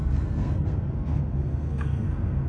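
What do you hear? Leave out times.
Steady low rumble of road and engine noise inside a moving car's cabin.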